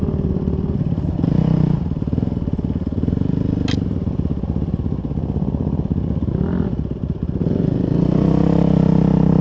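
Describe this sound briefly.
Dirt bike engine heard from the rider's helmet, running under throttle and swelling and easing off several times as it is ridden along a trail.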